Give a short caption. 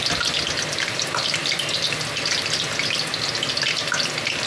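Red onion slices frying in hot oil in a wok, with a steady sizzle full of small crackles and pops, and a few sharp taps of metal tongs against the pan.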